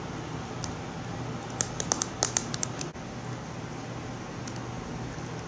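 Plastic cushion foundation compact being handled and opened: a quick cluster of sharp clicks and taps about two seconds in, over a steady low hum.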